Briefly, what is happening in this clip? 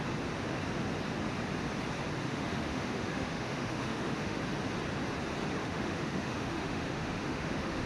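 Brooks Falls rushing steadily, the even roar of the river pouring over the falls.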